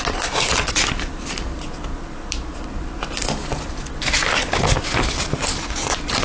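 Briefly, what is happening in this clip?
Paper planner stickers being peeled off a sticker sheet and pressed onto notebook pages, with a page of the notebook turned.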